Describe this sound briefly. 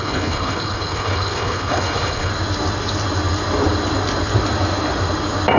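Steady low hiss from a pot of meat and tomato sauce heating on a lit gas burner.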